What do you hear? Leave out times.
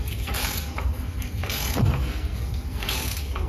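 Ratcheting torque wrench clicking as it winds the puller's forcing screw, drawing a diesel injector out of a Ford EcoBlue 2.0 engine now that the injector has broken free. About six louder sharp clicks stand out among fainter ones, over a low steady hum.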